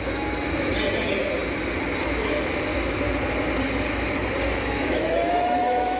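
The soundtrack of a video playing over a gym's loudspeakers, blurred by the hall's echo, with voices mixed in and a steady low hum.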